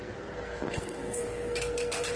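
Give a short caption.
Train restroom toilet running its flush cycle: short hissing sprays of rinse water into the stainless-steel bowl.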